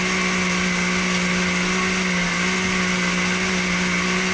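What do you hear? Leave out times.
Countertop blender motor running steadily while it blends a thick kale and mango smoothie.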